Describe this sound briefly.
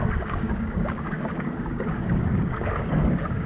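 Wind buffeting the microphone over water sloshing at a boat's side.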